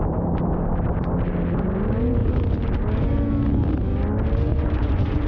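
Snowmobile engine running under way, its pitch climbing about one and a half seconds in and then wavering as the throttle changes, with wind noise on the microphone.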